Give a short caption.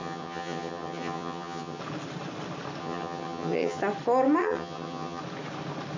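Water boiling steadily in a tamale steamer pot on the stove, with light rustling of dry corn husks being tucked over the tamales.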